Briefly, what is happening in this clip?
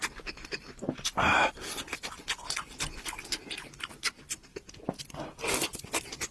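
Noodles being slurped and chewed, close to the microphone: a series of loud short slurps, some in quick succession, with quieter chewing sounds between them.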